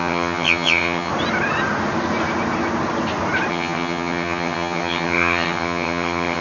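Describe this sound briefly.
Common mynas calling.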